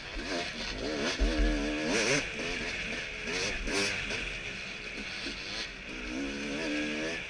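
Yamaha dirt bike engine revving up and down as the rider accelerates, backs off and shifts along a twisting trail, with wind noise on the on-board microphone. A few heavy bumps about one and a half seconds in.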